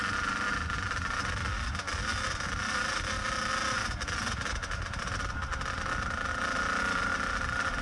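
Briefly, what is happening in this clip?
Kawasaki KDX220 two-stroke single-cylinder dirt bike engine running under way, heard from the rider's helmet camera.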